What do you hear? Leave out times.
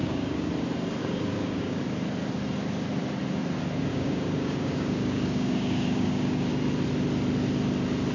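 Plastic recycling machinery, the plastic grinder and flake washing line, running steadily: a motor hum with several steady tones under a dense noise.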